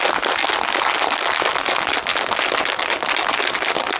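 Cocktail shaker shaken hard and fast, its contents rattling in a continuous rapid clatter. The espresso martini is being shaken to whip it into foam.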